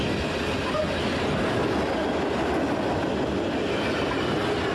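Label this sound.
freight train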